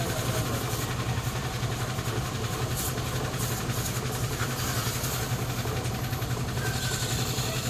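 An engine running steadily at idle, a low, even hum with a fast pulse.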